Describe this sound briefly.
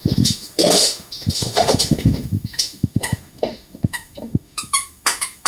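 Squeaky dog toys squeezed over and over as dogs bite and chew them. The squeaks are short and high and come in quick runs, with brief pauses between.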